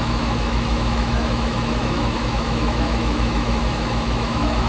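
A steady low hum with an even hiss over it, unchanging throughout: constant room or machine noise with no distinct events.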